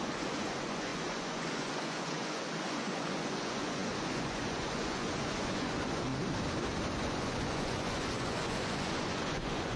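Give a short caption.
Ocean surf washing over the shallows in a steady wash.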